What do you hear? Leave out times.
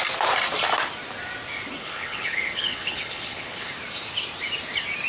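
A few sharp clicks and scrapes from working a stick in a small tub of paste.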